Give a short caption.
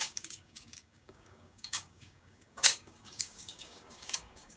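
Light metallic clicks and clinks at irregular intervals as steel rocker arms (roller finger followers) are set onto the valve stems and hydraulic lash adjusters of a Range Rover 4.4 V8 diesel's aluminium cylinder head.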